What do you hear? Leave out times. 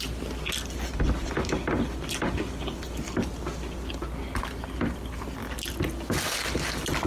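Eating sounds: chewing and crunching of fried fast food such as onion rings, with scattered small clicks.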